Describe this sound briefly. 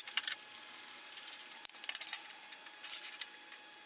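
Steel pipe rollers clinking and clanking irregularly on a concrete floor as a heavy milling machine is pushed and levered along them.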